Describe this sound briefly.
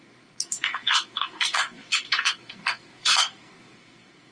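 A few mouse clicks.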